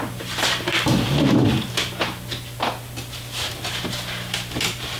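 Scattered light clicks and rustles of handling and moving things, with a louder, lower noise about one and a half seconds in, over a steady low electrical hum.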